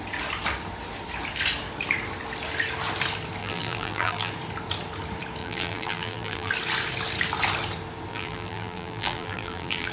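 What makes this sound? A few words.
water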